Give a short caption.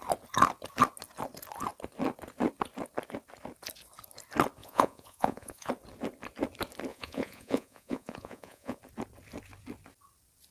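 Close-up crunching and chewing of pieces of chalk coated in edible clay paste.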